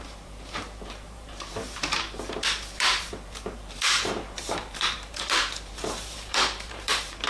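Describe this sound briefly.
Plastic screen bezel of a Lenovo 510 laptop being pressed onto the lid: a string of irregularly spaced sharp clicks as its snap-fit clips catch, with some rubbing of plastic between them.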